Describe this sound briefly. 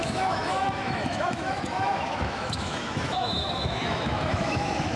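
Live game sound in a large gym: a basketball bouncing on the hardwood floor among indistinct voices of players and spectators, all echoing in the hall, with a few brief drops where clips are cut together.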